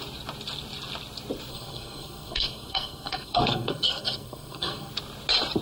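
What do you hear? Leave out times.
Scattered clinks and knocks of cookware and dishes being handled at a stove. There are a few sharp clatters.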